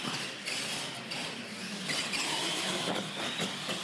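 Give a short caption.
Radio-controlled monster trucks driving on a concrete floor, their electric motors and gears whining.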